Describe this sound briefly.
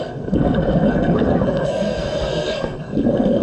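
A scuba diver breathing through a regulator underwater.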